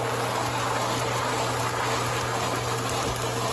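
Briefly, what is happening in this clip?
MUD Mixer electric concrete mixer running with a steady hum while wet concrete slides down its chute and drops into a footing hole.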